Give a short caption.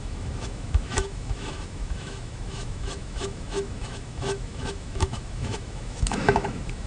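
Long fingernails tapping and scratching on a Cressi snorkel's plastic tube: quick, irregular clicks with a faint hollow ring.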